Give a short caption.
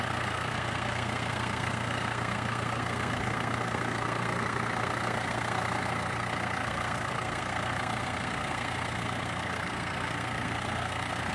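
Ford 7600 tractor's four-cylinder diesel engine idling steadily.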